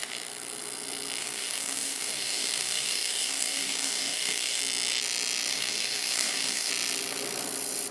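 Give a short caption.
TIG torch welding aluminium plate: the arc's steady electric buzz and hiss, in several runs broken by two short pauses.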